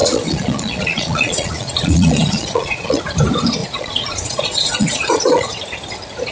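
Gentle rain falling, with irregular drips and splashes over a light steady hiss.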